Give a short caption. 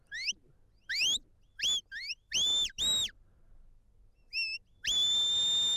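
A sheepdog handler's whistle commands to a working border collie. First comes a quick string of short rising whistles.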